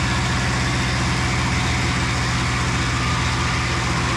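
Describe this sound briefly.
Mobile Dimension portable sawmill's engine running steadily under load as the saw head travels along a Sitka spruce log, cutting lumber.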